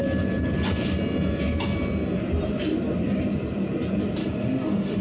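A BKM-60102 tram running on its rails: a steady low rumble with a few short clicks and faint thin high tones over it.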